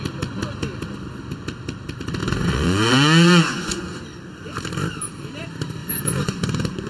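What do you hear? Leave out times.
Vertigo trials motorcycle engine blipped in short bursts while the bike clatters and knocks on the obstacles.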